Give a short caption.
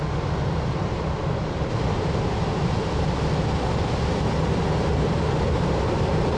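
Low, steady engine rumble of a passing 129.6 m container ship.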